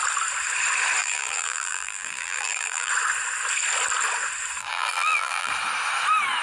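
Sea waves washing onto a beach in slow swells. About five seconds in the surf gives way to gulls, with two short arching cries.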